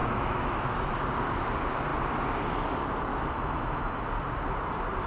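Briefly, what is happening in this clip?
Jet engines of a British Airways Boeing 777 climbing out after take-off.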